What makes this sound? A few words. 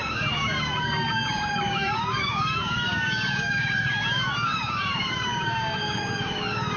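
police siren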